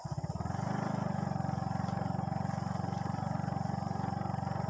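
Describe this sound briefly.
Motorcycle engine running while ridden along a rough dirt trail. The throttle is eased off and opened again several times.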